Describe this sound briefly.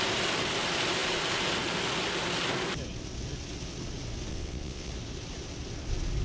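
Heavy thunderstorm downpour: a dense, steady hiss of rain, broken by several abrupt changes in level between clips.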